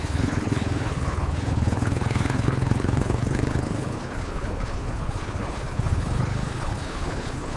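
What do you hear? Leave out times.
Trail motorcycle engine running, its revs rising and falling.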